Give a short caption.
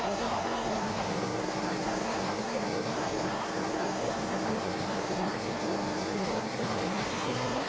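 Steady rush of flowing river water, with faint distant voices calling now and then.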